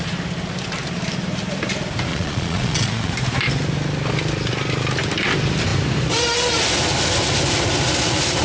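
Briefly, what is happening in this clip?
Metal ladle and spatula scraping and clanking against a large wok as noodles are stir-fried.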